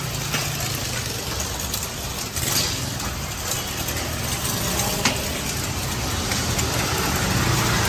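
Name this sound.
traffic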